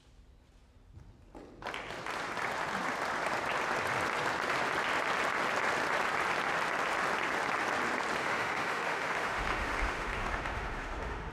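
Audience applauding, breaking out suddenly about a second in, swelling and then fading near the end. A low rumble of road traffic comes in under it near the end.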